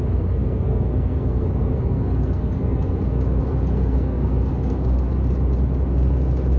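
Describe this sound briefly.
Diesel lorry engine and road noise heard from inside the cab while driving: a steady low drone.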